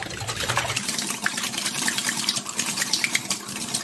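Egg yolks, oil and milk being beaten together in a bowl: rapid, continuous clicking of the utensil against the bowl with liquid sloshing, stopping shortly before the end.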